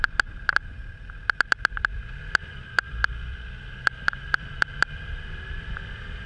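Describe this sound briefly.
Yamaha FZ6R's inline-four engine running while riding, muffled and mixed with a low wind rush, its pitch rising and falling with the throttle.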